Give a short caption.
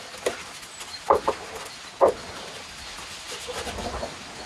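Paintbrush stroking wood finish onto rough charred wood.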